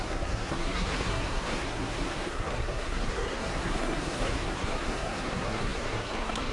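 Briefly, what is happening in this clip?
Waves washing in steadily, with wind buffeting the microphone in a constant low rumble.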